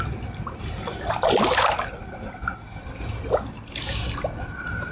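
Water splashing and trickling as a slingshot-shot armored catfish is drawn in on the arrow's line through shallow water, with the loudest splash about one and a half seconds in.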